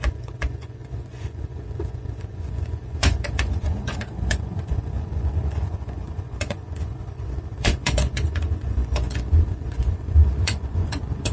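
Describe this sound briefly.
Plastic snap clips of a Dell Inspiron 14z laptop case clicking and popping loose as the top case is pried off the bottom case, with a low handling rumble underneath. The clicks come irregularly.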